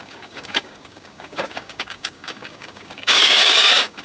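A cordless electric screwdriver runs in one short burst of under a second near the end, a steady high whine at a screw. Before it come faint scattered clicks and taps of hands handling the unit's parts.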